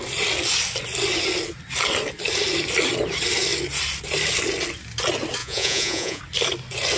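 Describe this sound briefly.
Water buffalo being milked by hand: jets of milk squirt from the teats into a steel bucket already partly full of frothy milk, a hissing, splashing rush repeated stroke after stroke in a steady rhythm.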